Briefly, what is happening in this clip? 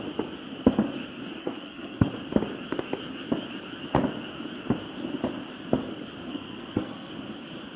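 Distant fireworks shells bursting in a running barrage.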